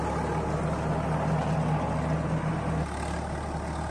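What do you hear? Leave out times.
Swaraj 855 FE tractor's three-cylinder diesel engine running steadily.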